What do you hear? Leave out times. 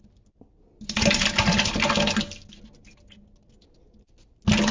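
Salsa sloshing and plopping out of a jar shaken upside down over a stainless steel pot, in about six bursts of shaking with short pauses between.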